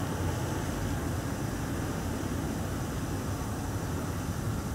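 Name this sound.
room tone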